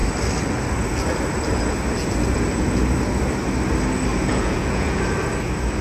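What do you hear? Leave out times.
Low-floor electric tram rolling slowly past on grassed track: a steady low rumble from wheels and running gear.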